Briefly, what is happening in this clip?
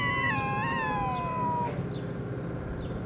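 Two cats in a standoff, yowling.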